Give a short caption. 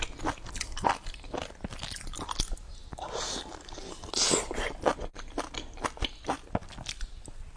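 A person chewing and biting into a large stuffed bun dipped in sauce, with many short, wet clicking mouth sounds.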